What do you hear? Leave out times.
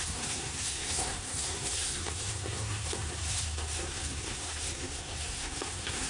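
Cattle-farm ambience: scattered light clicks and rustling over a low, steady rumble.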